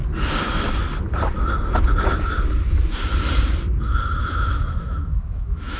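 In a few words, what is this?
breathing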